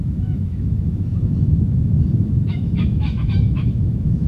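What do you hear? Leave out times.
Birds calling in short, scattered honking calls, with a quick run of several calls later on, over a steady low rumble.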